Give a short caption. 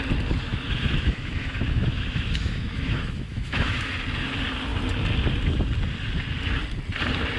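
Wind buffeting the camera microphone over the rumble of a mountain bike's tyres rolling fast down a dirt singletrack, with a few brief lulls.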